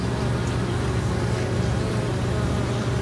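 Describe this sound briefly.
Bumblebees buzzing, a faint steady hum, as they crawl in the pollen of a sweetbay magnolia flower and fly up from it.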